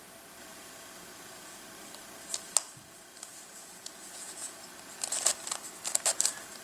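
Plastic pieces of a Crazy Radiolarian twisty puzzle clicking as its faces are turned by hand: a couple of isolated clicks about two seconds in, then a quicker run of clicks in the second half, over a steady low hiss.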